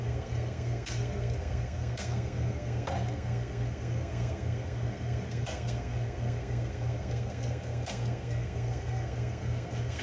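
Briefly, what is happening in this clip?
Steady hum of a running fan with scattered light clicks and taps from hand work on the transmission and its straps under the truck.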